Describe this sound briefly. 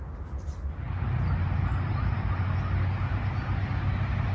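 Outdoor garden ambience.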